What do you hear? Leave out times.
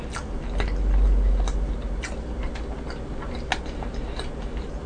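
A person quietly chewing a mouthful of green tea (matcha) roll cake, close to the microphone. Scattered small clicks of mouth noise run throughout.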